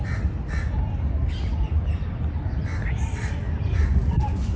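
Crows cawing, several short calls, over a steady low rumble, with a single sharp knock near the end.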